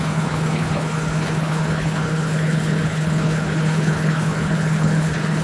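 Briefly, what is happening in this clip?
Aquarium tank pumps and filters humming steadily, with a hiss over the hum.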